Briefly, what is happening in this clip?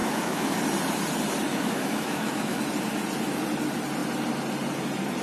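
Sakai TS205 pneumatic-tyre road roller's diesel engine running steadily as the roller rolls over fresh asphalt and moves away, growing slightly fainter.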